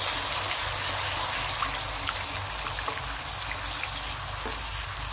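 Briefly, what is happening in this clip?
Potato and tomato curry sizzling and bubbling in a pan just after a glass of hot water is poured in.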